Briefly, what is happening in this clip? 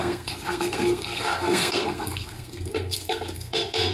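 A steel ladle stirs potatoes and peas in a large metal cooking pot, scraping through the food and clinking against the pot's sides.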